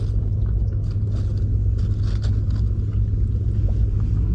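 A steady low rumble with faint light rustles and clicks, as the hooks and spring feeder of a fishing rig are handled.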